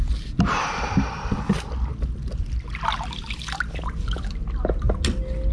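Water splashing for about a second near the start, then trickling and dripping with small clicks and knocks at the water's surface around a float tube, over a steady low rumble.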